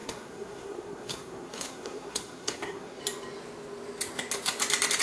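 Stainless steel cookie scoop clicking and scraping in a glass bowl of stiff cookie dough, a few scattered clicks. Near the end comes a quick run of rapid metallic clicks as the scoop's spring-loaded release drops dough into a metal muffin tin.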